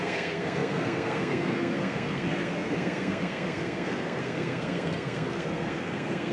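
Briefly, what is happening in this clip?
Vande Bharat Express electric train set standing at the platform, its on-board equipment giving off a steady hum with a constant mid-pitched tone, over a background of voices.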